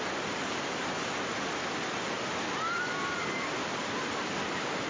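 Steady roar of white-water river rapids, the water rushing and churning around the rafts.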